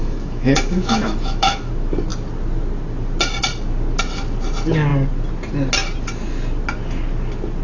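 Metal forks and a knife clinking and scraping against ceramic dinner plates while food is cut and picked up, with several sharp clinks scattered through, the loudest about three and a half and five and a half seconds in.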